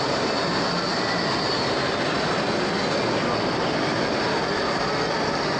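Steady mechanical running of radio-controlled construction models, with a faint high whine held throughout over a dense, even background din.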